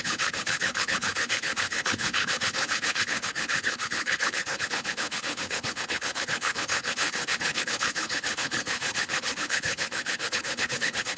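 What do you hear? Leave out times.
A carrot being grated by hand on a flat metal grater with a catch container.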